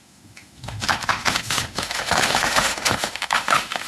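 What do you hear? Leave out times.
Cardboard and plastic packaging handled by hand.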